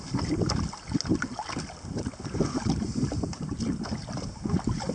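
Wind buffeting the microphone over water lapping and slapping irregularly against the hull of a sit-on-top kayak on the open sea.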